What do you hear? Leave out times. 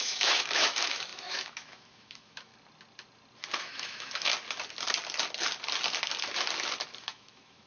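A potato chip bag is pulled open and handled, crinkling and rustling in loud bursts.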